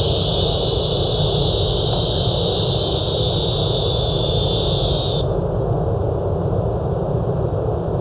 Recorded inside the metal piping of a cattle guard onto a Marantz PMD661 with a pair of DPA 4060s.
TX, USA